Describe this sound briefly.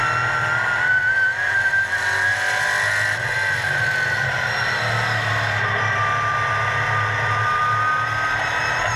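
Sportsman stock car's engine heard from inside the cockpit at race pace, the pitch climbing as it accelerates down each straight and falling as the driver lifts into the turns, lap after lap, about three laps in all.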